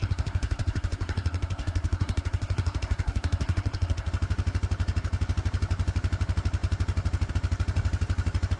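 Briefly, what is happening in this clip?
An ATV engine idling with a steady, fast pulse.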